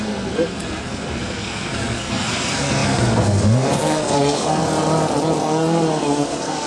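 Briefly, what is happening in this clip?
Mk2 Ford Escort rally car's engine running hard on the stage.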